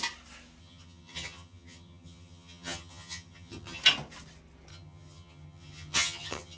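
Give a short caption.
Utility knife scraping and cutting through a water-damaged drywall ceiling, with intermittent cracks and scrapes.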